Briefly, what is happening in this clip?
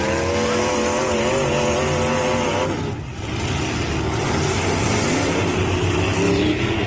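Demolition-derby pickup truck engines revving hard, pitch climbing and falling as the trucks accelerate and back off, over a dense mix of several engines running at once.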